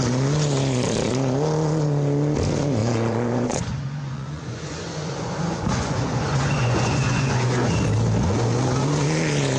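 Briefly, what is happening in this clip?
Rally cars, including Mitsubishi Lancer Evolutions with turbocharged four-cylinder engines, passing one after another through a gravel corner at speed. The engines rev up and fall back repeatedly through the gear changes, over the hiss of gravel thrown by the tyres. The sound jumps abruptly a few times as one car gives way to the next.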